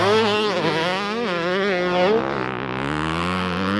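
Dirt bike engine revving hard on a motocross track, its pitch rising and falling over and over with the throttle, then holding steadier in the second half.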